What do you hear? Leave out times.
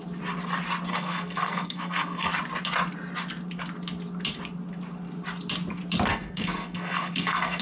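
A spoon stirring chunks of raw muskrat meat through a wet marinade in a bowl: a run of irregular short clicks and wet scrapes over a steady low hum.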